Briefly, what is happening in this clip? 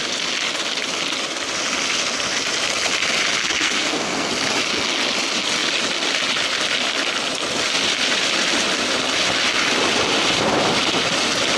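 Mountain bike tyres rolling over a gravel dirt road at riding speed.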